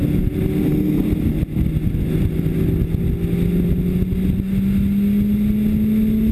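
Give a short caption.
2005 Honda CBR600RR's inline-four engine running hard on track, heard onboard with wind rush on the microphone.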